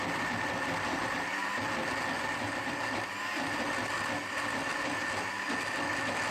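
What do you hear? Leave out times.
Sanford juicer-blender motor running at full speed, grinding soaked moong dal and dried red chillies in its jar, a steady high whine over the churning of the still-coarse dal.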